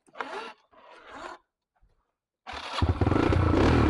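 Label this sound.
motorcycle engine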